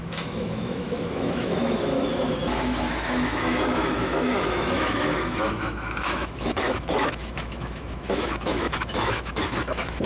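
A knife cutting a thin sheet of wood veneer along a straightedge: a scratchy drawn stretch over the first half, then a run of short sharp scrapes, taps and rustles as the blade passes and the straightedge and sheet are handled.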